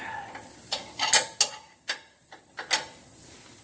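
Wrench on the nut of a control-arm eccentric (cam) bolt, loosening it for a caster and camber adjustment: several sharp, irregular metallic clicks and clacks.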